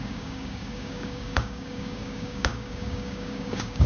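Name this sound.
hand tools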